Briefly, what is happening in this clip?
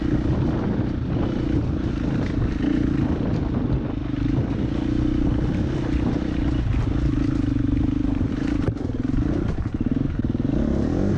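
Husqvarna FE 250 enduro bike's single-cylinder four-stroke engine running steadily under load on a rocky trail, with knocks and clatter from the wheels and suspension over stones.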